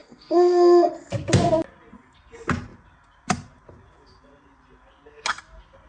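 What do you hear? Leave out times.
A young child's voice calling out in two drawn-out sounds.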